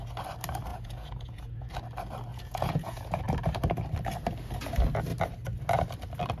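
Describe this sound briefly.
Hands working stiff house wiring and a plastic smart outlet into a metal wall box, making irregular clicks, knocks and scrapes.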